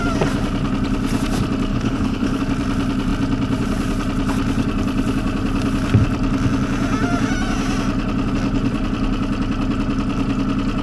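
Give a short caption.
A small sailboat's motor running steadily while the boat moves under power, with a few light knocks.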